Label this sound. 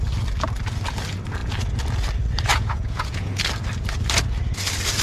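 plastic bag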